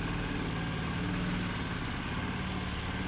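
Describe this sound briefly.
Engine of a karakat, a homemade all-terrain vehicle on low-pressure tyres, running steadily while under way.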